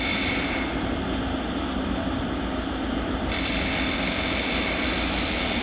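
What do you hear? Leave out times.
Heavy diesel excavators working: a steady low engine drone.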